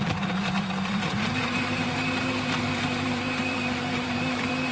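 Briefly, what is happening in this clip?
A personal bullet-style blender blends a shake with ice. After a few clicks.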